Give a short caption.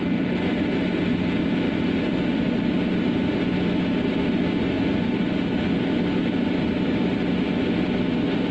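Ship's engine and deck machinery running with a loud, steady low drone. A higher whine.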